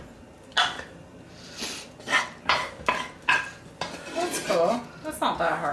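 Wooden spatula scraping and knocking against a wok as stir-fried noodles are scooped out: a series of about seven short, sharp strokes.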